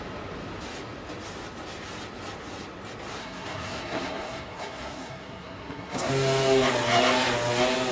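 Steady factory hum with light scraping and clicks of a hand tool worked over an aluminium body panel. About six seconds in, a handheld disc sander starts abruptly and runs loud against the aluminium, its pitch wavering slightly.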